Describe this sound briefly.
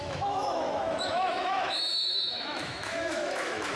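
Basketball game in a school gym: a basketball bouncing on the hardwood court, short high squeaks and players, benches and spectators shouting and talking over each other, echoing in the large hall.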